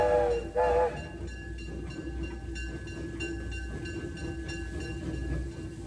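Steam locomotive whistle sounding twice, a longer blast and then a short one. After that the small 2-foot-gauge steam locomotive runs along with a steady rhythmic beat, a thin steady whine and a low rumble.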